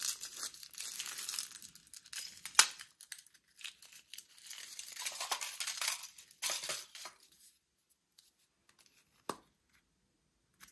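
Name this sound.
foil wrapper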